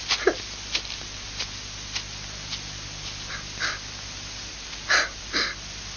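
A small boy sobbing in short catching gasps and sniffles, a few in quick succession near the start, then more spread out, with two stronger sobs near the end.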